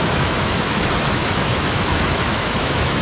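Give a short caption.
Floodwater rushing over a waterfall on a flooded creek: a loud, steady roar of water.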